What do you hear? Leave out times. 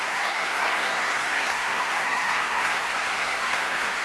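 Large audience applauding steadily in a concert hall.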